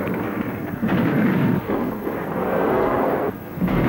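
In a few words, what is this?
artillery fire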